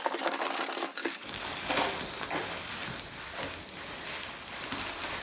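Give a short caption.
Foil-faced pipe insulation crinkling and rustling as it is handled.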